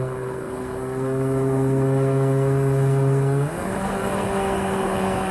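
Electric motor and propeller of an RC Corsair F4U model plane, heard from on board as a steady drone. The pitch steps up quickly about three and a half seconds in, as the throttle is raised.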